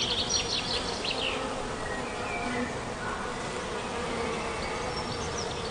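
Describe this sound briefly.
Summer countryside ambience, faint: insects buzzing in a steady low hum.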